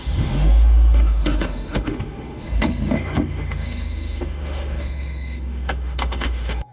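Car power window motor running as the driver's window winds up, over a low steady rumble, with a few sharp clicks. The sound cuts off suddenly near the end.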